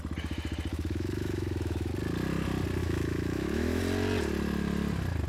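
Kayo T4 enduro motorcycle engine running at low revs. Just past the middle it revs up, the pitch climbing for about two seconds, then drops back suddenly to a low steady run.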